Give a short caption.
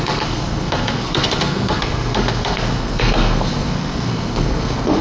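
Typing on a computer keyboard: irregular key clicks.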